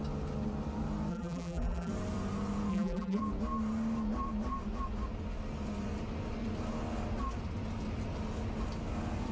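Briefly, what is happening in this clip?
BMW race car's engine heard from inside the cabin under hard acceleration.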